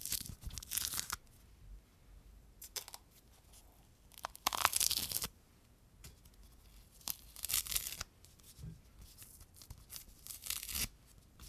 Sound effects > Objects / House appliances
Peeling a tangerine. Suggestion of use: tearing flesh, bones crushing. Recorded with Zoom H2.
fruit, tangerine, peeling